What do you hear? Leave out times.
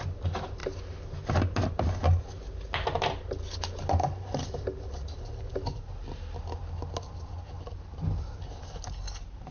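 Plastic motor-oil bottle handled and its screw cap twisted off.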